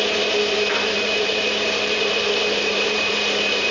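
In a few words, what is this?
blender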